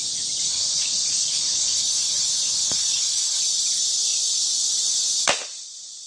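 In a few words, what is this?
gunshot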